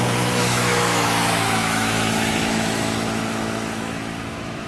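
Airbus A320neo's jet engines loud during the landing rollout, swelling about a second in with a low hum beneath a wide rushing noise, then fading steadily as the airliner rolls away down the runway.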